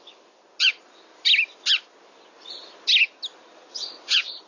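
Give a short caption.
House sparrow chirping.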